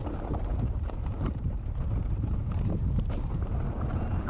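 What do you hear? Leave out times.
Mountain bike descending a dirt singletrack: wind buffeting the microphone over tyre noise on dirt and rock, with frequent knocks and rattles from the bike over bumps.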